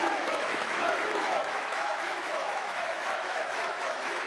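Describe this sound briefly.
A large crowd applauding steadily, with crowd voices mixed in under the clapping.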